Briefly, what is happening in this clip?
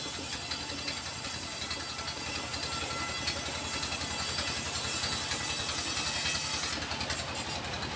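Band sawmill running steadily, its blade cutting lengthwise through logs with a high whine.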